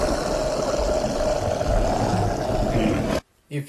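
Loud, dense static-like noise from a horror-show intro soundtrack, with a faint steady hum in it, cutting off suddenly about three and a half seconds in. A man's voice begins just after.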